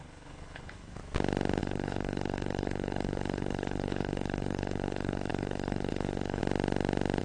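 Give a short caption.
A loud, steady electrical buzz with many overtones from an early sound-film soundtrack.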